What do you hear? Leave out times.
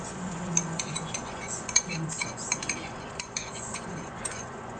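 A cooking utensil clinking and scraping against a frying pan of simmering vegetables.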